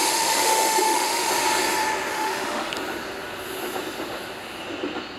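CRH380-series high-speed train running at speed: a loud rushing rail noise with a steady whine. The whine stops about halfway through, and the noise fades away over the second half as the train moves off.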